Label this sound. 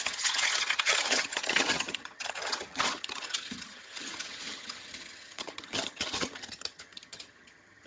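plastic bag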